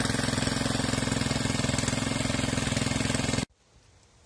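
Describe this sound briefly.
Small diesel engine of an irrigation pump set running steadily.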